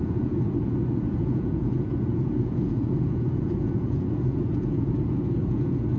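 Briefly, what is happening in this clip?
Steady low drone inside the cabin of a Boeing 737-800 in flight: the noise of its CFM56 turbofan engines and the airflow over the fuselage, heard from a window seat, unchanging throughout.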